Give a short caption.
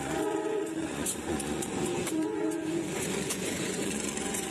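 Level-crossing warning alarm sounding its two alternating tones while a CC201 diesel-electric locomotive running light approaches, its engine rumble growing louder.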